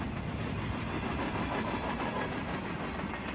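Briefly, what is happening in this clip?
Freight cars of a welded-rail train rolling past, with steady wheel noise and clickety-clack.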